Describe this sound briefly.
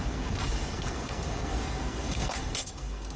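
Subaru car driving slowly over a rough, rutted dirt road, heard from inside the cabin: a steady low rumble of engine and road, with scattered clicks and rattles as the car bumps.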